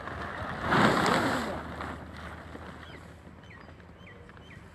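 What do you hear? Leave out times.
Wind gusting across the microphone in several swells of rushing noise.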